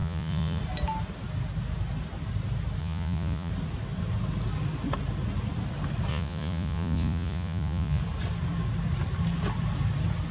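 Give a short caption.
Insects droning in one steady, high-pitched tone over a low steady rumble.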